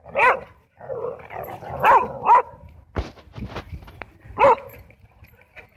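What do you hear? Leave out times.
A dog barking during rough play with other dogs.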